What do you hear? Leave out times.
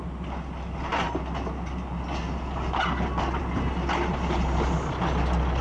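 Diesel railcar train running slowly past at close range.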